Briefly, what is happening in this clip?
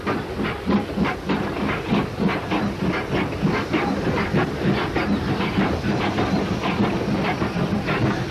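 Two South Maitland Railways 10 class steam tank locomotives working a loaded coal train, their exhaust beating rapidly and regularly.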